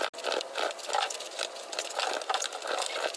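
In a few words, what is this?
footsteps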